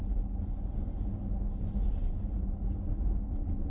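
Steady low road and tyre rumble inside the cabin of a Mercedes-Benz EQC 400 electric SUV on the move.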